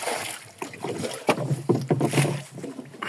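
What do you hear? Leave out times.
Small rowing boat with people in it.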